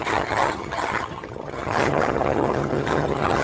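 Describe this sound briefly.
Wind rushing over the microphone and edges scraping across packed, groomed snow during a downhill run.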